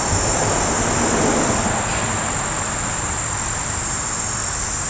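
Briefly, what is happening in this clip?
A steady, high-pitched insect chorus over a soft, even background hiss.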